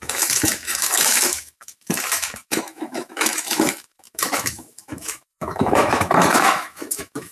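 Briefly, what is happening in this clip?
A Panini Mosaic football hobby box being torn open by hand and its wrapped packs pulled out.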